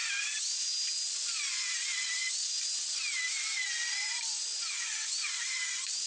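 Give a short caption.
Angle grinder grinding steel bar, its high whine dipping in pitch again and again as the wheel bears into the metal and recovering as it is eased off.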